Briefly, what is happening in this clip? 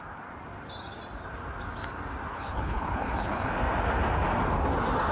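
A road vehicle passing close by.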